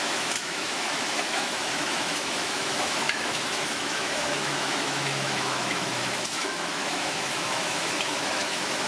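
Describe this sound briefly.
Kitchen clatter.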